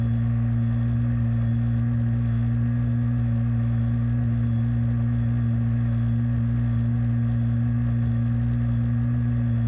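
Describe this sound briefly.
SuperTigre nitro glow engine of an Aquacraft R/C airboat running, with its propeller, loud and close at one steady speed throughout.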